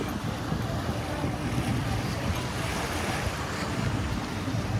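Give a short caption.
Sea waves washing onto a beach in a steady wash of surf that swells now and then, with wind rumbling on the microphone.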